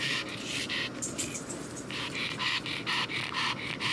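Japanese Chin dog panting fast, about four breaths a second, with a short pause a little over a second in.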